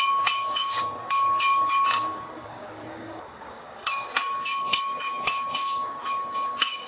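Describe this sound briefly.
Blacksmith's hammer striking a red-hot iron bar on an anvil in rapid, regular blows, each with the anvil's ringing tone, sped up to double speed.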